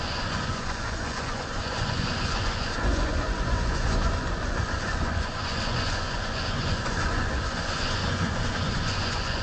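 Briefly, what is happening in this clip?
Steady rush of wind buffeting the microphone and water hissing along a windsurf board planing on the sea, with a heavy low rumble throughout.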